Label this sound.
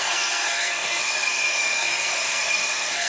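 blower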